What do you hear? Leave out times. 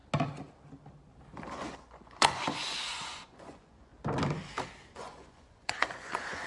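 Plastic food packaging handled on a stone kitchen countertop: a clear tub and a plastic meat tray knocked down and pushed about, giving a string of knocks and thunks with short stretches of plastic rustling and crinkling.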